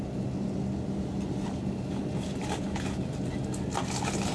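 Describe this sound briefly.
Steady hum of a Southeastern Class 395 Javelin electric multiple unit standing at a station, heard from inside the carriage.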